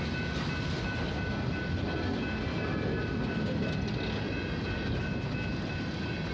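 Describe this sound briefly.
Freight train of coal cars rolling past close by: a steady loud rumble and clatter of wheels on rail.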